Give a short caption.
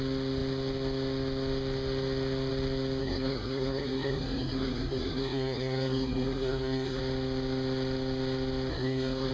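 Engine of a Hangar 9 Cub radio-controlled model plane, heard from a camera mounted on the plane, running at a steady high pitch in flight.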